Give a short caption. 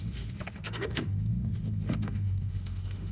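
Keys jangling and sharp metal clicks at the latch of an enclosed cargo trailer's rear door as it is being unlocked, over a steady low engine hum.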